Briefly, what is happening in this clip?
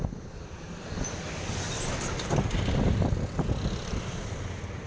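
Wind buffeting the microphone over the rumble of a motorcycle riding along a road, with passing traffic.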